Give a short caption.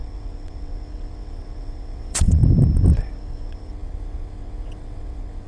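Steady electrical hum with fan-like noise on a desk microphone.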